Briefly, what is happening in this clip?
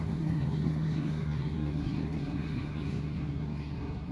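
Diesel pickup truck engine revving hard as the truck spins its wheels in mud.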